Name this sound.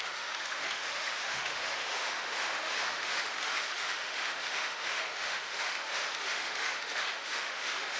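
audience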